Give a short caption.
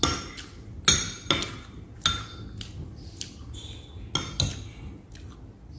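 Cutlery clinking against a plate during a meal.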